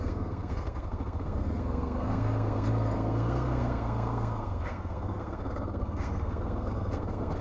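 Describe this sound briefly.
Yamaha XT600E's single-cylinder four-stroke engine pulling the motorcycle along, its revs climbing and dropping several times with the throttle.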